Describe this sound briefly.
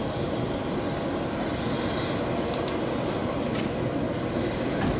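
Steady airport apron noise: a constant drone from parked aircraft and ground equipment, with a faint steady whine.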